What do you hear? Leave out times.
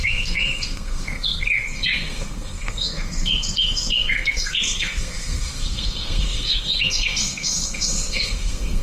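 Wild songbirds singing: repeated bursts of rapid high trills and chirps, over a steady low rumble in the background.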